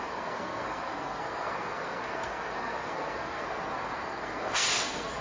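Steady rumble of a long freight train's cars rolling past on the rails, with a short, loud hiss about five seconds in.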